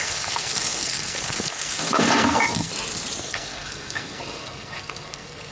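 Food sizzling on the stove: a steady high hiss that slowly fades, with a louder rush about one and a half seconds in.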